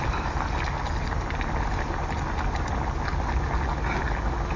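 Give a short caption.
Steady low rumbling background noise, with faint scattered clicks and crackles as a cooked crab is pulled apart and eaten by hand.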